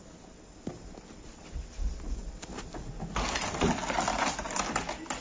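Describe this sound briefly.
Kittens' claws scratching and catching on rolled woven rugs as they climb them.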